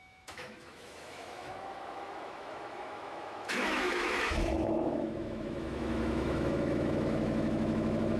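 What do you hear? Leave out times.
Ford Mustang engine started after sitting for a month.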